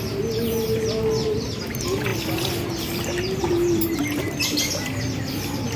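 Birds chirping busily: a rapid run of short, falling chirps, about five a second, over a steady wash of background noise. A sharp knock sounds right at the start.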